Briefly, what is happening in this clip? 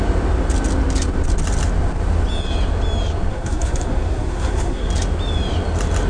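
Diesel-electric locomotive running with a steady low rumble as it pulls passenger cars slowly forward.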